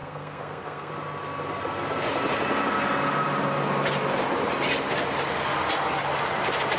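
Budd Rail Diesel Car passing close by: its diesel engine runs steadily and gets louder as the car approaches. Sharp clicks of its wheels over the rail joints are heard in the second half as it goes past.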